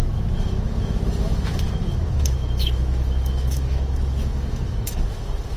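Alexander Dennis Enviro 500 double-deck bus driving along, heard from inside the upper deck: a steady low engine drone that eases about four and a half seconds in, with a few light rattles from the body.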